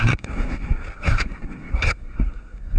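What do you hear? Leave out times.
Wind buffeting and rubbing noise on a body-worn camera's microphone as the wearer walks, with a deep rumble throughout.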